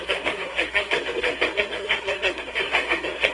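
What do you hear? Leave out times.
Recorded steam locomotive chuffing in a quick, even rhythm: the 'Steam Train' nature sound played back through the small speaker of a Homedics Sound Spa clock radio.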